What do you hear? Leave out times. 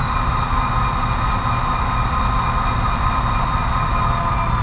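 HO scale model diesel locomotive: a whine that slowly and steadily falls in pitch over a steady low rumble, as the engine sound or motor winds down.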